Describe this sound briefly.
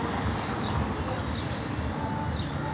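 Outdoor street ambience: faint, scattered bird chirps over a steady low rumble.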